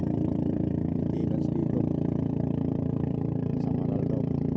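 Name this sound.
engine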